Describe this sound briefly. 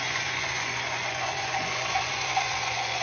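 1968 Ideal Motorific toy outboard motor running steadily, propelling the boat through bathwater: its small battery-powered electric motor and gear train make a continuous whirring rattle.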